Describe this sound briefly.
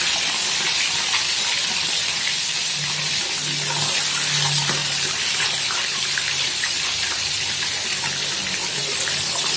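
Fish deep-frying in hot oil in a wok, a loud steady sizzle.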